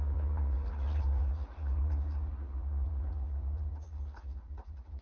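Steady low rumble on the microphone that breaks into uneven thumps about four seconds in, with faint budgerigar chirps and small clicks from the birds at the plastic nest box.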